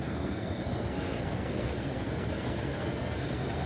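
Large surface-mix rocket burner with two oxygen lances running at full fire into a furnace: a steady, even rushing noise that holds level throughout.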